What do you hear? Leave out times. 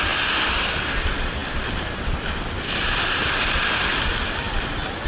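Small waves washing up on a sandy beach.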